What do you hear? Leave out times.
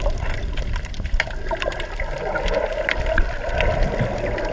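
Underwater water noise heard through a camera housing.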